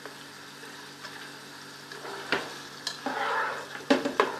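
Beaten eggs and sliced onions frying with a steady sizzle in hot oil in a pan. A few sharp taps and scrapes of a spoon against the pan come in the second half.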